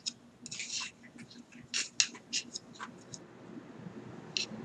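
Large wooden knitting needles (US size 19) clicking against each other and catching on super chunky yarn as stitches are worked. The clicks come in a quick, irregular run, then thin to a couple of single clicks near the end.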